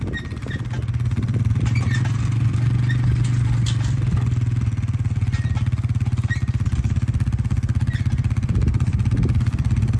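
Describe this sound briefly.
ATV engine running steadily at low speed while it tows a hay unroller that is unrolling a round bale.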